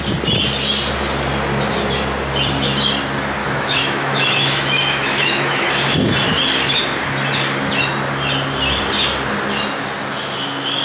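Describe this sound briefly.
A flock of budgerigars chirping and chattering continuously over a steady low hum.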